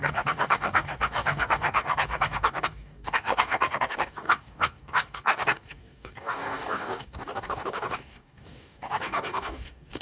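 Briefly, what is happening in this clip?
Stylus nib scratching rapidly back and forth across a phone's glass touchscreen, colouring in a drawing with quick short strokes.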